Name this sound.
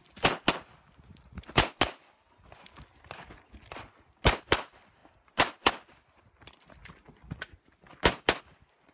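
pistol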